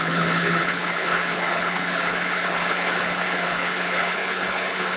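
Electric mixer grinder with a steel jar running steadily, grinding cooked spinach, fenugreek leaves, tomato and chili with a little water into a fine paste. Its motor hum eases slightly about a second in.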